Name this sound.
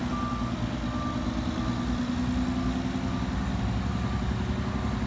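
reversing alarm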